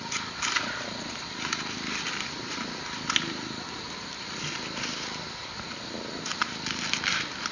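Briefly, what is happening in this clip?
A cat purring softly, with scattered clicks and rustles.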